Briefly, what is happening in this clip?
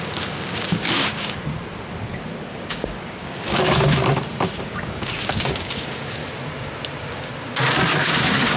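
Maple sap splashing and pouring as a plastic bucket is worked in a plastic sap barrel.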